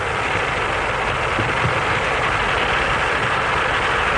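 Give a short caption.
Steady hiss and rush of steam from a steam locomotive and steam shovel at work, even in level throughout.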